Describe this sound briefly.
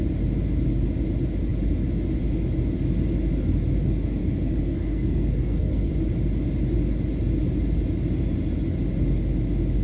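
Steady low rumble inside the cabin of a Southwest Boeing 737 descending toward landing: engine and airflow noise heard from a window seat by the wing.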